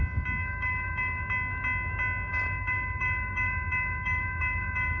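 Railroad grade-crossing warning bell ringing, struck about three times a second, each strike ringing on into the next.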